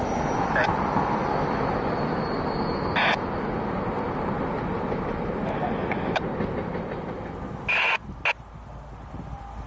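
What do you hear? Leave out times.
Freight train of tank cars rolling by, with a continuous rumble of wheels on rail.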